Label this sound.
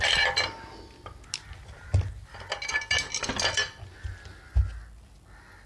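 handled parts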